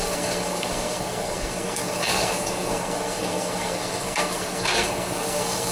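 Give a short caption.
Steady hum and hiss of pans heating on a gas stove, broken by a few sharp knocks.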